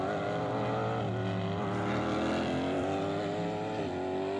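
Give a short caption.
Several IMSA GT race cars driving through a corner one after another, their engines at high revs with the pitch rising and falling through downshifts and upshifts.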